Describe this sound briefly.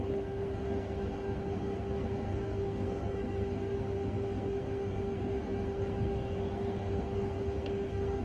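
A steady hum with one constant mid-pitched tone over a low, even hiss, unchanging throughout.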